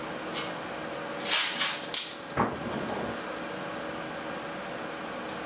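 Blue painter's tape pulled off the roll in a few short rasping rips about one and a half seconds in, followed by a single knock, over a steady room hum.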